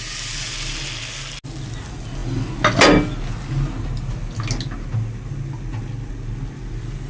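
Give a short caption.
Pan-and-utensil clatter while cooking: a frying pan knocked against the stove and bowl.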